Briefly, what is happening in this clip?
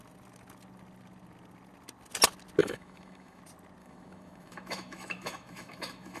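Hand pump on a gear-oil bottle being worked to fill a car differential.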